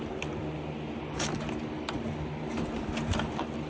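A carabiner and the metal hatch latch of a wire-mesh enclosure clicking and rattling as they are worked open; the latch is a little jammed. There are a few sharp clicks, the two loudest near the end, over the steady hum of electric fans running.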